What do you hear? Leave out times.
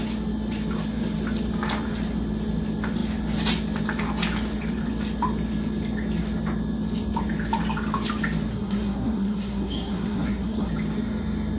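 Pineapple-cucumber juice dripping and trickling into a plastic jug as a cloth bag of pulp is squeezed by hand, with faint handling ticks and a steady low hum underneath.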